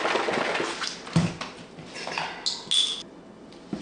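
Milk carton and plastic shaker cup handled on a kitchen counter while a protein shake is mixed: a hiss for about the first second, a sharp knock about one and a half seconds in, then light clatter with a brief high squeak near three seconds and a click at the end.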